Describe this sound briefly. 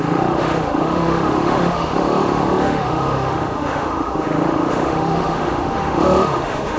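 Yamaha WR250 single-cylinder motorcycle engine, revving up and falling back in steps as it runs through the gears.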